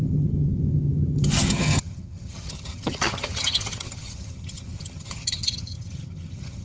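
A steady low rumble that ends abruptly about two seconds in, just after a short hiss. Then a run of small, sharp clicks and clinks of hard objects.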